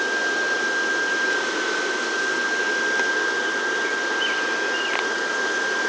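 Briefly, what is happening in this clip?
Steady whirring hiss of the electric blower fans that keep inflatable yard decorations blown up, with a thin, steady high whine running through it and a couple of faint clicks.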